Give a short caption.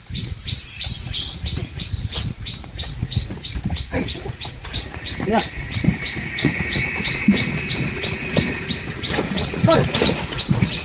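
Bullock carts and a loaded cycle van rolling along a dirt road.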